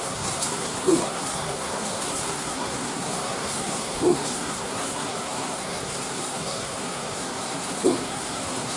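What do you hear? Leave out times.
Steady rain falling on wet pavement and leaves, a constant even hiss.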